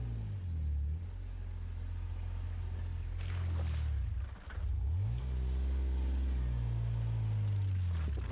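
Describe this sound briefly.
Jeep engine running at crawling speed over trail ruts, its revs rising and falling several times as it is throttled through the washouts.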